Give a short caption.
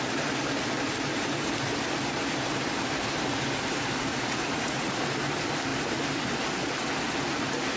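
Steady rush of flowing stream water, with a few faint crackles from the campfire.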